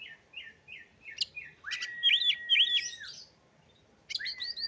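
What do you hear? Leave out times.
Oriental magpie-robin singing: repeated phrases that open with a steady held whistle and break into quick high notes.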